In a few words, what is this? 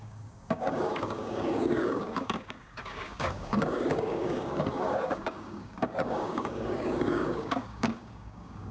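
skateboard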